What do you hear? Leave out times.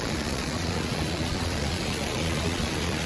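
Shallow, rocky river rushing over stones: a steady, even rush of water.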